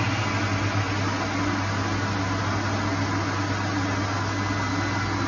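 Table saw running steadily with a low hum and a rushing noise, its blade spinning freely with no wood being cut.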